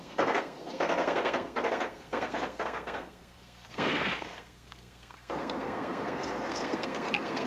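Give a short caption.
Bursts of rapid machine-gun fire from a war-drama battle soundtrack.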